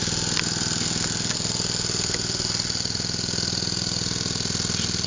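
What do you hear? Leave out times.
The engine of a hydraulic power pack for rescue cutters and spreaders, running steadily at constant speed. A few sharp metallic clicks sound over it.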